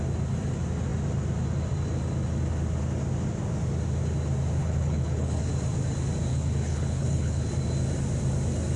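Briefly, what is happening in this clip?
Diesel locomotive of a heavy coal train approaching: a steady low engine rumble that grows louder as it nears.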